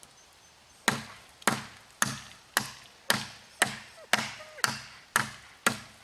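Gransfors Bruks Outdoor Axe chopping into the base of a standing wrist-thick maple sapling, always striking in the same direction: about ten sharp strikes, roughly two a second, starting about a second in.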